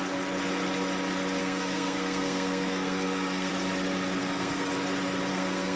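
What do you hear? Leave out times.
CDMP2012A CNC plate drilling machine drilling through a metal plate: a steady machine whine with constant humming tones.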